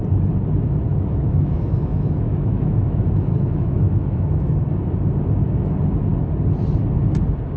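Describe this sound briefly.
Steady road and engine noise inside a car's cabin as it cruises along a highway.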